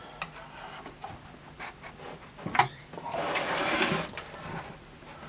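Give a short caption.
Knife blade and fingers scraping and clicking along the edge of a subwoofer's grille frame, prying at the clips that hold it on. Scattered small clicks.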